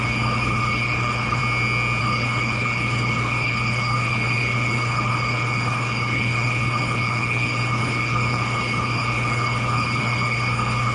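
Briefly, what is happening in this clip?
York YK centrifugal chiller running at about 86% load: a steady mechanical drone with a low hum and a constant high-pitched whine.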